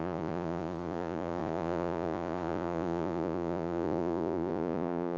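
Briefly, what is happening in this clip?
Bass boat running at speed: wind buffets the microphone and water rushes along the hull.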